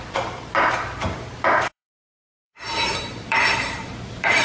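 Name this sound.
kitchen knife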